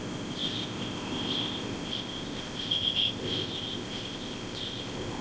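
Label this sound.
bird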